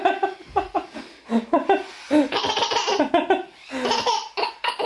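A small boy and a man laughing together in repeated bursts, with a couple of short pauses.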